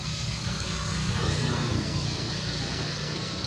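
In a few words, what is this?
vehicle engine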